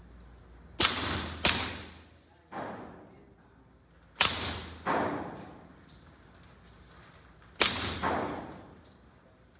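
Suppressed .45 ACP pistol (Heckler & Koch HK45 Compact with a SilencerCo Hybrid 46 suppressor) firing, mostly in quick pairs of shots about two-thirds of a second apart, the pairs roughly three seconds apart. Each shot is a muffled report that echoes in the range.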